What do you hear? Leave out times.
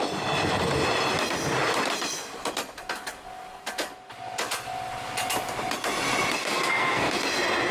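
A Tenryu Hamanako Railway diesel railcar passes over a level crossing, its wheels clacking sharply over the rail joints, while the crossing's warning bell rings.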